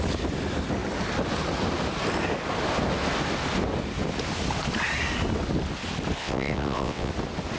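Wind buffeting the camera microphone in a steady low rumble, with the wash of surf on a sandy beach behind it.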